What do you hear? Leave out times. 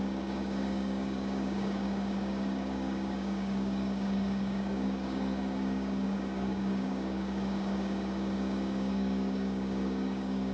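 Cessna 172's piston engine and propeller droning steadily in flight, a constant hum with no change in power.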